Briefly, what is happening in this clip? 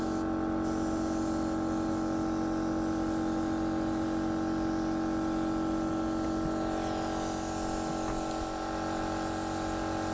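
Compressed-air spray gun hissing as it sprays glossy black paint onto a KTM RC motorcycle fuel tank.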